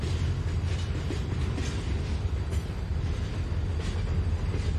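Double-stack intermodal freight train rolling past close by: a loud, steady low rumble of steel wheels on rail, with irregular clicks as the well-car wheels pass over the track.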